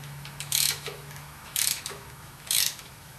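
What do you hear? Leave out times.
Ratchet wrench clicking in short, spaced strokes as it turns the rocker-arm nuts on a Chevy 350 small-block head, adjusting the rockers to take up the pushrod slack.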